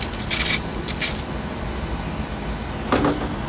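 Hand-pumped compression sprayer misting succulent leaves: a few short hissing spurts in the first second and a half, and a fainter spurt about three seconds in.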